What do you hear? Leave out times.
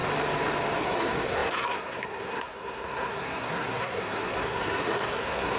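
Can conveyor line running steadily: its drive motor hums under a dense clatter of empty aluminium cans riding the chain. A few brief knocks break in along the way.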